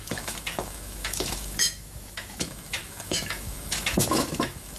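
Soup being served at a table: a ladle knocking against a pot and plates clinking as they are set down and filled, in irregular short clinks and knocks.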